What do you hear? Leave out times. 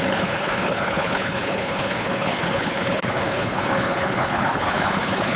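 Wood lathe turning a wooden blank while a hand-held chisel cuts into it, scraping and shaving the spinning wood.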